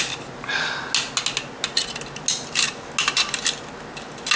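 A screwdriver prying at a plastic battery-charger case and its circuit board: a string of sharp plastic clicks and snaps, with a short scrape about half a second in. The case is refusing to give up its board.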